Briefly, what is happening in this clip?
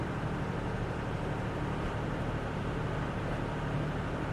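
GEA feed mixer running steadily, a constant low machine hum, as it blends chopped maize silage with cattle feed and maize bran.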